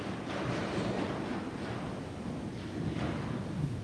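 Low, even rumble and rustle of a large church with a congregation shifting in place, with no distinct event.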